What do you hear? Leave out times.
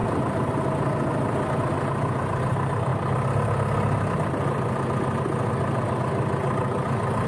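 John Deere tractor's diesel engine running steadily as the tractor drives with a log on its front loader.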